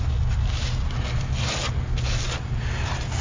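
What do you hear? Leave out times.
Gloved hand pressing and smearing hydraulic cement into holes in a concrete wall: irregular soft scraping and rubbing strokes, over a steady low hum.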